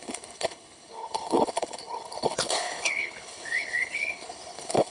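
A silenced air rifle shot: a single sharp crack about two and a half seconds in. Faint bird chirps follow it.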